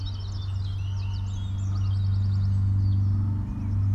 Soundscapes > Nature
A recording at Wolseley Nature reserve.
nature, plane, distant, wildlife, recordings, birds